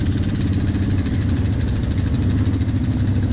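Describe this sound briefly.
Kawasaki KVF 750 Brute Force ATV's V-twin engine running at low speed, close to the microphone.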